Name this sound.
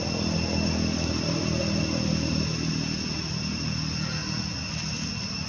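engine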